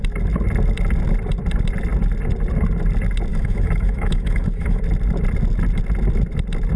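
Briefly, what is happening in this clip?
A mountain bike rolling over a gravel trail, recorded on a camera riding with it: a steady, loud rumble of wind and riding noise on the microphone, with frequent small clicks and rattles from the tyres on stones and the bike shaking.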